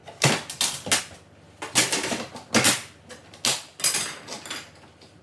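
Wooden baseboard trim being pried and pulled off the wall: an irregular run of sharp cracks and snaps.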